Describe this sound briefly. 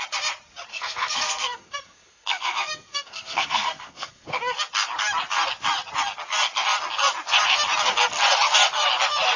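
Mixed flock of American, greater and Chilean flamingos honking.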